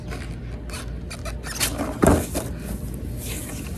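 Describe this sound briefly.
Skateboard kickflip attempts on grass.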